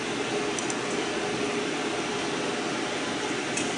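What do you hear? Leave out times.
Wooden chopsticks tapping and scraping against ceramic bowls in irregular light clicks while pork rolls are turned in flour and panko.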